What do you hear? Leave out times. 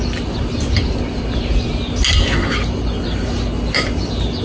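Knife and fork clinking against a plate while cutting steak.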